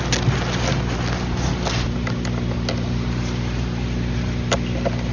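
Scattered light clicks and scrapes of a screwdriver tightening a metal worm-drive hose clamp on corrugated pond hose, over a steady low hum.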